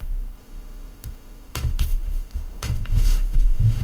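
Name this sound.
computer clicks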